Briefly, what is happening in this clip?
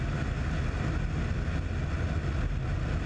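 C-47 transport's twin radial engines droning steadily in flight, mixed with rushing air over the camera on the airframe.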